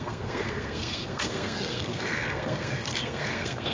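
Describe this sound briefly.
Crows cawing repeatedly, several calls in quick succession, over a steady outdoor background.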